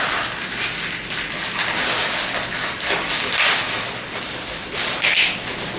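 Thin plastic sachet crinkling as roasted groundnuts are shaken out of it and patter into a plastic bowl of garri, with two sharper rustles, about three and a half and five seconds in.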